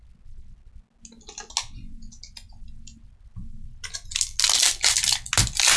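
The foil wrapper of a sealed baseball card pack crinkles and crackles as the pack is handled and torn open. After a quiet start, the rapid crackling begins about three and a half seconds in and gets louder toward the end.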